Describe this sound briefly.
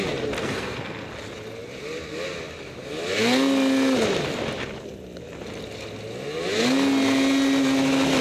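Ski-Doo Summit X 800R E-TEC snowmobile's two-stroke twin engine revving in repeated throttle bursts.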